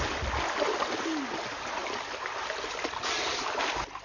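Creek water splashing and trickling around people swimming, getting steadily quieter and dropping away near the end.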